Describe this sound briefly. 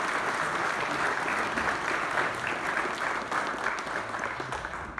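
Audience applauding.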